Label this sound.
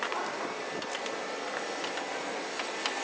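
spray foam gun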